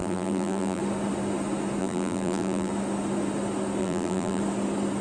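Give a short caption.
Bench polishing motor running steadily with a buffing mop while a watch case is buffed, a constant hum with one strong steady tone.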